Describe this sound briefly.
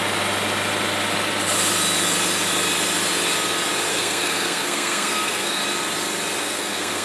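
Wood-Mizer band sawmill running, its blade cutting along cherry boards to edge off the sapwood.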